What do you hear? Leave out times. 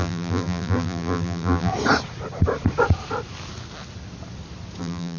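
Dog panting close to the microphone, with rustling as it is petted.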